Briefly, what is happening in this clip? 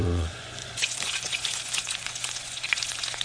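Flour-dusted spot prawn heads frying in hot oil in a cast-iron skillet.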